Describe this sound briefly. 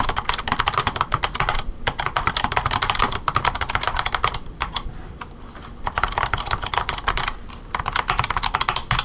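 Typing on an IBM/Lexmark M4 rubber-dome keyboard.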